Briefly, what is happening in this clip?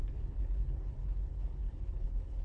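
Car driving at low speed, heard from inside the cabin: a steady low rumble of engine and road noise. The engine note rises and falls as the car speeds up and slows.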